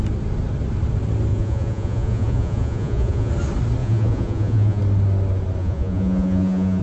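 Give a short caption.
Turbocharged Volkswagen four-cylinder with an ECS Tuning downpipe and the exhaust cutout open, heard from inside the cabin, pulling up through the gears: the note climbs and drops at each shift several times, with short sharp hisses from the Forge diverter valve venting around a couple of the shifts.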